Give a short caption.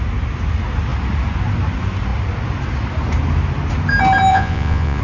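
Card reader on a tripod ticket turnstile gives a short beep, broken into a few quick pulses, as a transit card is tapped.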